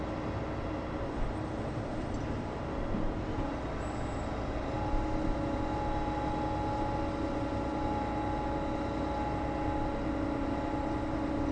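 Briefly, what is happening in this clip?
The engine and hydraulic crane of a MAN Kat-based bridge-laying truck running steadily while lifting aluminium bridge segments.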